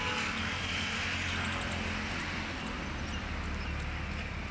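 Steady low engine hum and road noise of a moving vehicle, with a hiss that is louder for the first two seconds and then eases.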